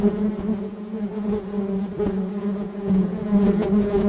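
Honeybees buzzing around a freshly cut wild honeycomb: a steady hum that swells and fades as the bees fly close and away.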